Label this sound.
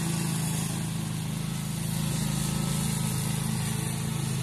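lawn mower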